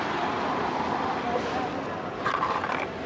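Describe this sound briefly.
Steady road traffic noise from passing cars and motorbikes.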